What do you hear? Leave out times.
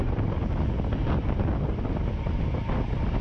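Strong wind buffeting the microphone over a steady low rumble of a moving vehicle.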